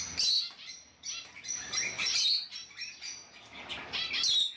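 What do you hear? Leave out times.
Lovebirds chirping and calling shrilly, short sharp calls following one another in quick succession.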